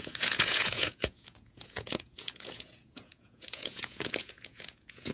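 Toy packaging being torn open and crinkled by hand: a dense crinkling tear for about the first second, then scattered crackles as the wrapping is worked at.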